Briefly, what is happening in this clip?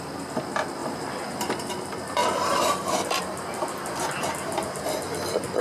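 Metal clicks and clinks of a 10-inch carbide-tooth saw blade being handled past a miter saw's blade guard and fitted onto the arbor. A few sharp clicks.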